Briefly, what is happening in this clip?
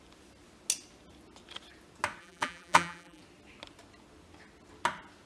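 Kitchen tongs clinking and tapping against a ceramic plate and bowl while a fish fillet is floured and dipped in batter: a scatter of sharp clinks.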